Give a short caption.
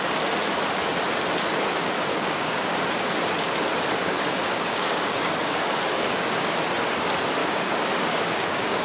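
Heavy rain falling steadily, an even hiss with no single loud strikes.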